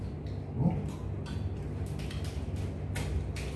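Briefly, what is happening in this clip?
Crab being eaten: scattered sharp cracks and clicks of shell being broken and picked apart.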